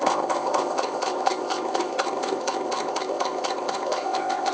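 Brother Innov-is VQ4 computerised sewing machine stitching a zipper onto fabric: a steady motor whine with rapid, even needle ticks. Just after four seconds in the machine speeds up, the whine stepping up in pitch and getting a little louder.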